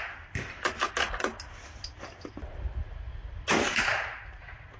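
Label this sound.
rifle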